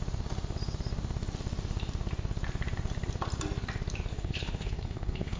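Brinjal (eggplant) slices frying in hot oil in a small kadai: a faint steady sizzle with scattered small pops, over a low steady hum.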